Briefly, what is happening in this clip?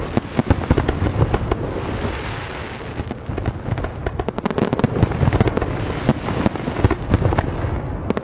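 Fireworks going off in quick succession: a steady run of sharp cracks and pops over a continuous low rumble of bursts.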